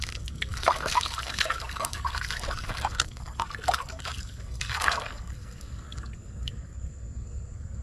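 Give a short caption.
Gloved hand splashing and scooping in shallow creek water, stirring up gravel and silt from the bottom in a run of irregular sloshes.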